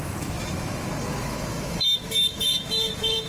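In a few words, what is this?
road traffic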